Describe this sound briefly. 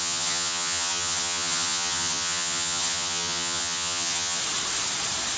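Small waterfall cascading over stepped rock ledges: a steady, even rush of falling water.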